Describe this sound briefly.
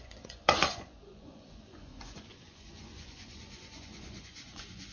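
Powdered dried tulsi leaves being sifted in a red plastic mesh sieve.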